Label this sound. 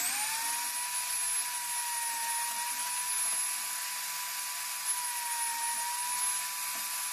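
table saw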